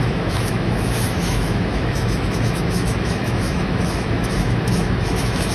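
Paintbrush bristles stroking and dabbing paint onto paper: faint, irregular scratchy strokes over a steady low hum.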